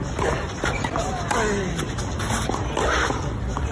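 Tennis rally on a clay court: a ball struck by rackets and bouncing, heard as a series of sharp knocks, the loudest about one and a half seconds in. A brief voice with falling pitch follows that loudest hit.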